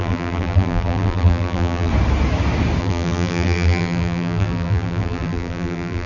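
Street traffic: a car passing on the road, swelling to a peak around the middle and easing off, over a low, uneven rumble.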